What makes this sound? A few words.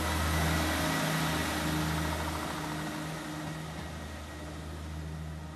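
diesel train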